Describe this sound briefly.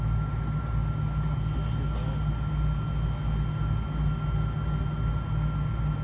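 Steady cabin noise inside a Boeing 777-300 with Rolls-Royce Trent 892 engines, taxiing after landing: a low rumble with a steady high whine over it.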